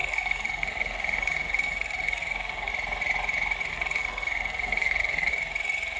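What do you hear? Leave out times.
End mill cutting Uddeholm Sleipner tool steel on a small home-built manual mill, its 500 W motor turning at low speed under load: a steady high whine with a fine even pulsing.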